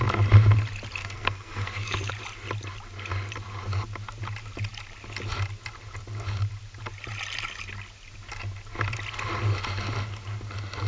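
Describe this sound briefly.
Paddling a small boat along a creek.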